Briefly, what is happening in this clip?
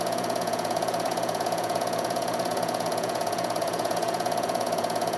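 Film projector running, a steady mechanical whirr with fixed tones that does not change.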